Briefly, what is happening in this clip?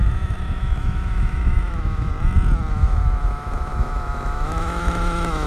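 HPI Savage X 4.6's 4.6cc Big Block two-stroke nitro engine running at low throttle on its break-in tank, set rich, its pitch rising and falling as the truck drives.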